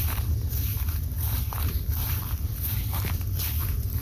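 Footsteps through grass and dry weeds on a field path, about two soft steps a second, over a steady low rumble.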